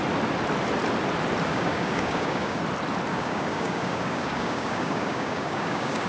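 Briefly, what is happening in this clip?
River water rushing steadily over rapids, an even, unbroken rush.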